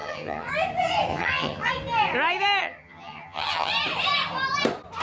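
A group of children shouting and cheering excitedly in high voices, with one sharp crack near the end.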